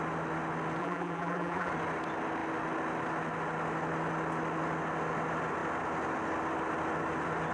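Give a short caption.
Airbus A320-200's IAE V2500 turbofan engines at climb power, heard inside the passenger cabin as a loud, steady rush of engine and air noise.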